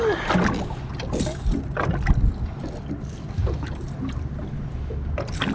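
Water lapping against a small aluminium boat's hull, with scattered light clicks and knocks as a fish and fishing line are handled.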